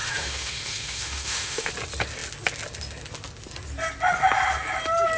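A rooster crowing once near the end, a long drawn-out call. Before it, a few light clicks.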